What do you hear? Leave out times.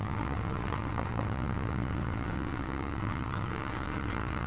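Takeuchi mini excavator's diesel engine running steadily under load while the machine pushes and grades backfill soil with its dozer blade, its pitch shifting a little as the load changes.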